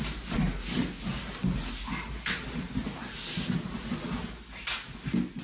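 Two wrestlers scuffling on a plastic-covered mat: repeated dull thuds of knees and bodies landing on the mat, with scraping and sliding of limbs over the plastic cover.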